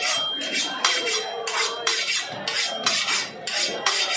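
Pangas catfish steak drawn against a boti's curved steel blade in quick, repeated scraping strokes, about two to three a second, as the fish is trimmed.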